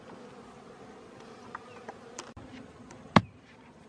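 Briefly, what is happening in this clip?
Bees buzzing in a steady, continuous hum at their nest in an underground cavity. A single sharp click stands out late on.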